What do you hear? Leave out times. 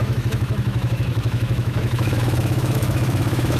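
A motorcycle engine running loudly right by the microphone, heard from inside a tricycle sidecar as it rides. The engine note is mostly steady.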